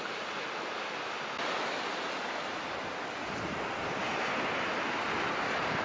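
Small waves breaking and washing onto a sandy beach: a steady hiss of surf that steps up slightly about one and a half seconds in and builds gently toward the end.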